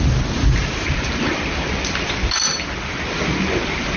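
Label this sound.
handling noise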